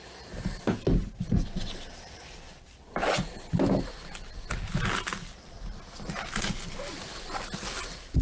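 Cardboard trading-card hobby box handled with gloved hands: a string of sharp knocks and bumps as the box is moved about, with cardboard scraping and rustling between them.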